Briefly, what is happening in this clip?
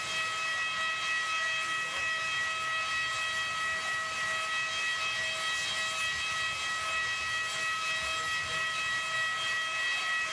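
Steady, high-pitched machine whine made of several even tones over a constant hiss, typical of a parked jet airliner's auxiliary power unit running.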